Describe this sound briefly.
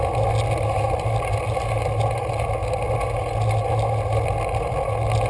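Steady, unbroken rumbling noise from a road bike's ride-along camera on a climb: the wind and rolling noise that the bike and rider put onto its microphone.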